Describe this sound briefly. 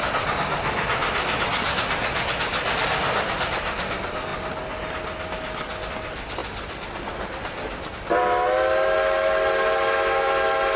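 Strasburg Rail Road No. 90, a 2-10-0 steam locomotive, under way with its train: the steady rumble and clatter of wheels on the rails.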